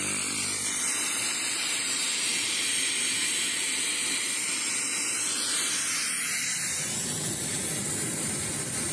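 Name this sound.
radio static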